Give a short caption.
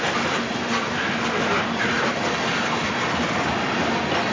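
Covered hopper cars of a Norfolk Southern freight grain train rolling past close by: a steady, loud rumble of steel wheels on rail.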